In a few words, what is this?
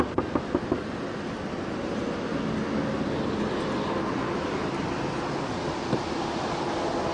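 vehicle noise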